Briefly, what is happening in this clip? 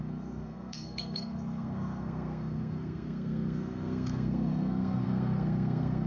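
A motor vehicle's engine rumble growing steadily louder.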